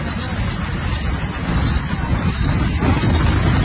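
A train running along the track makes a steady low rumble, under a constant high-pitched buzz that grows slightly louder near the end.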